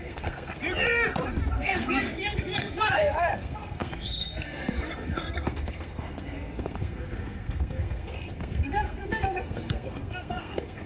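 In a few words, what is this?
basketball game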